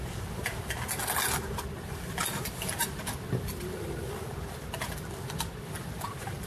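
Clothes hangers clicking and knocking on a rail as garments are flicked through, a quick irregular run of light clicks.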